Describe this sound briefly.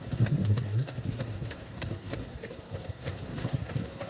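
A motor running steadily, with water sloshing and thumps from live vannamei shrimp being handled in a crate of water, and many short clicks throughout.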